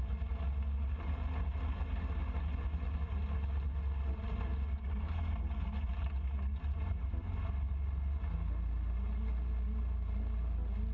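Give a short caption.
Off-road go-kart's engine running steadily as it drives through snow, with a heavy low rumble throughout.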